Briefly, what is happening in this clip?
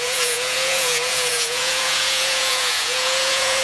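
Electric angle grinder with a flap disc sanding down a wooden knife handle. A steady high motor whine drops in pitch each time the disc is pressed into the wood, over the gritty hiss of abrasive on wood.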